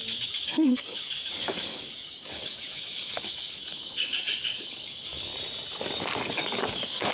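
Night-time insect chorus, a steady high buzzing and chirring, with a brief low call about half a second in. Near the end comes a run of rustling through leaves and undergrowth.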